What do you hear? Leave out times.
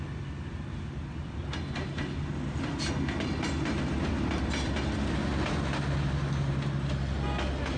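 D19E diesel-electric locomotive running as it approaches and passes.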